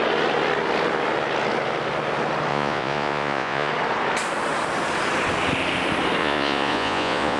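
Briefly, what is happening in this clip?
Continuous traffic noise from a busy multi-lane highway: cars and box trucks passing at speed, with tyre noise and the low note of truck engines coming and going.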